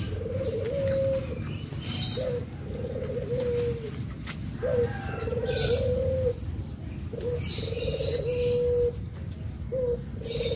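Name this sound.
dove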